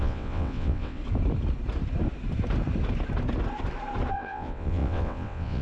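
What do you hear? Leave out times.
Mountain bike ridden fast down a rocky dirt trail: a continuous rumble of tyres over dirt and rock and the rattle of the bike, broken by many sharp knocks as it hits rocks and roots.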